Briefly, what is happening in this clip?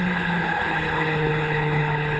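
Motorcycle engine under way, heard from on the bike, its pitch rising and falling smoothly as the rider rolls on and off the throttle through the bends.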